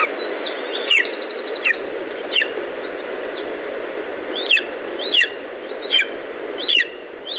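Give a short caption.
A young bird of prey in the nest calling.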